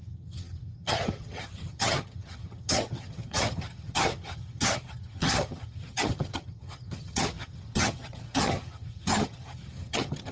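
Hoe blade chopping and scraping through a sand-and-cement mix in a metal wheelbarrow, a rasping stroke about every two-thirds of a second, starting about half a second in.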